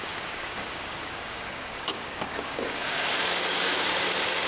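Mercedes-AMG C63 S 4.0-litre twin-turbo V8 idling steadily, with a few sharp clicks about two seconds in as the hood is released and lifted. About three seconds in, the idle becomes louder and fuller with the hood open.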